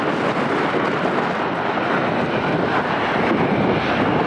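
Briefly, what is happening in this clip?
Airliner's engines running at high power as it departs, a steady dense noise.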